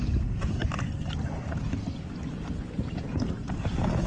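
Water splashing at the side of a boat as a redfish is released by hand, a few short splashes over a steady low rumble of wind on the microphone.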